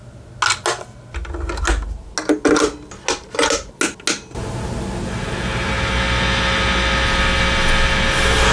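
A quick run of about ten sharp clicks and clacks, then a tube guitar amplifier's steady mains hum and hiss that swells over a few seconds as its volume knob is turned up.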